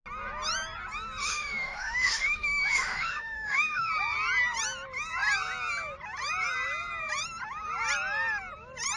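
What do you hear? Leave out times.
A litter of newborn puppies squeaking and whining together, many thin high cries overlapping and bending up and down in pitch.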